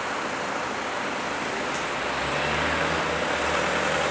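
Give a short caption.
Steady street traffic noise.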